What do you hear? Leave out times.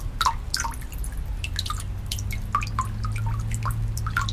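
Water from the bamboo spout of a shrine purification basin (temizuya) dripping and splashing into the stone basin, with many irregular drops over a low steady rumble.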